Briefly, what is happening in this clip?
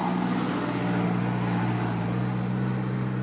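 An off-road 4x4 engine, a Jeep Cherokee XJ, revving under load as it climbs a muddy trail, its pitch rising and falling with throttle.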